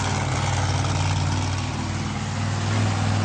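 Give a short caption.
Monster truck engine running at a low, steady pace, a deep even drone with small rises and falls in pitch.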